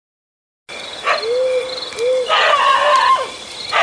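Night ambience: crickets or other insects chirping in a steady pulsing rhythm, with low short hooting calls and three louder, sharp animal calls about a second and a half apart.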